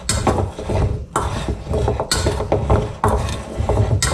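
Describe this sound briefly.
A metal spoon mixing cut zucchini in a stainless steel bowl.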